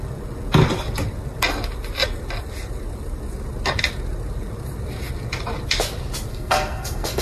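A metal spoon knocks chicken filling onto a square of dough on a cutting board, with one thump about a second in, followed by scattered light clicks and taps as hands handle and fold the dough.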